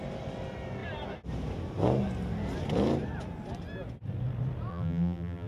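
Off-road truck engine revving hard on sand, its pitch climbing and falling in several surges. The sound breaks off abruptly twice.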